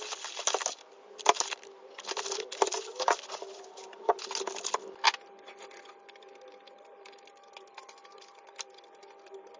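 Thin plastic carrier bag crinkling and rustling in bursts as its knotted handles are untied, for about five seconds. Then it goes quiet apart from a few light clicks over a faint steady hum.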